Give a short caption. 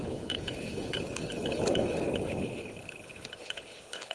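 Mountain bike riding down a dirt singletrack: tyres rumbling over the trail, with a steady freehub ticking and frequent sharp clicks and rattles from the chain and frame over bumps.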